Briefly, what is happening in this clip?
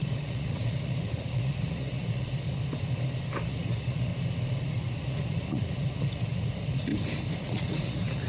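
Steady low background hum.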